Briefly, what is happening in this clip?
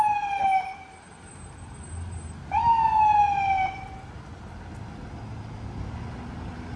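Fire department emergency vehicle siren.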